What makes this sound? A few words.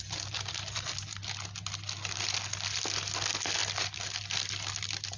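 plastic bag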